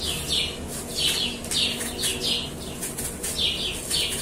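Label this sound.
bird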